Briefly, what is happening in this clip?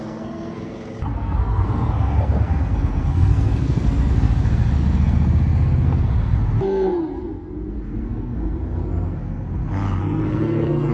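A string of classic American cars and trucks accelerating away one after another. Their V8 engines climb in pitch again and again, with breaks as they shift gears. The first is a 1969 Hurst/Olds with its 455 V8.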